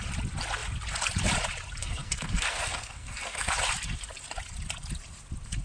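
Bare feet squelching and sloshing through wet, watery mud in uneven steps.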